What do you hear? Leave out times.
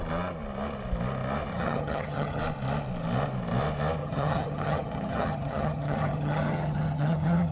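DA 120 twin-cylinder two-stroke gas engine with tuned pipes on a 140-inch Extreme Flight Bushmaster RC plane in flight.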